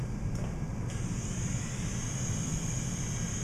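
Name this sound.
RC helicopter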